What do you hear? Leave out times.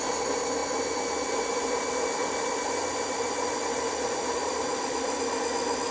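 Beko front-loading washing machine running with its transit bolts still in, its drum bearings worn out: a steady motor hum and drum rumble as the towel load turns, with a faint whine slowly rising in pitch.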